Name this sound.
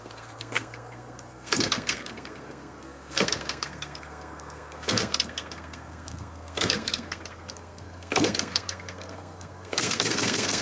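model aircraft engine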